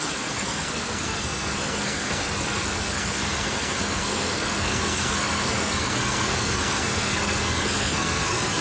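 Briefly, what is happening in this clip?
High-pressure water jets of a Liquid Force touchless car-wash gantry spraying a car.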